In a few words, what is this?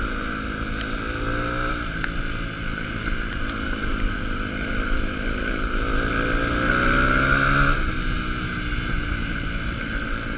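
motorcycle engine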